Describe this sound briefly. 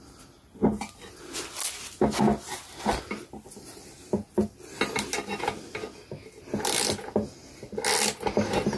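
Small twisted-wire brush scrubbing the perforated burner tube and burner base of a Vaillant gas wall boiler during cleaning.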